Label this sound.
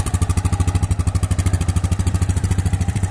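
ATV engine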